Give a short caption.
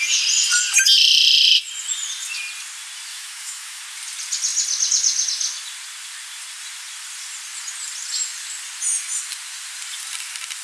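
Several songbirds singing and calling over one another, with chirps, whistled phrases and fast dry trills.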